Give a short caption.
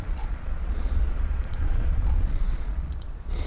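Computer mouse clicking.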